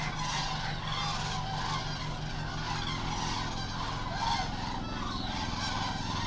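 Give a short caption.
A huge flock of Eurasian cranes calling, a dense unbroken chorus of many overlapping calls.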